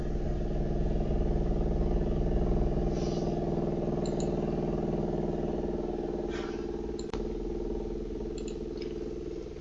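A steady low mechanical hum, like a motor running, with a few faint clicks, the clearest about seven seconds in.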